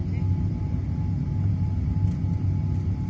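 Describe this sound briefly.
Airliner cabin noise during the climb just after takeoff: jet engines and airflow giving a steady low rumble, with a faint steady tone above it.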